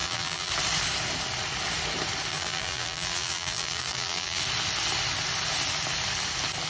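Shredded cabbage and cherry tomatoes sizzling steadily in a hot stainless steel frying pan as they are stirred and tossed, with a few faint clicks.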